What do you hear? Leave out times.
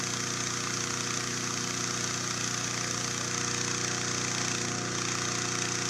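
Small engine running at a steady, unchanging speed, close and loud.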